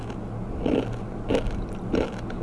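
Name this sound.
chewing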